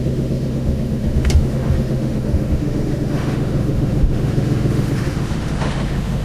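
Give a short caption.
Vehicle engine running steadily at a low, even hum, with a few faint clicks and knocks.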